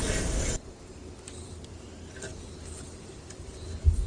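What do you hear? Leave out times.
Cut flowering branches rustling and clicking as they are handled and gathered by hand, with scattered soft knocks on wooden boards.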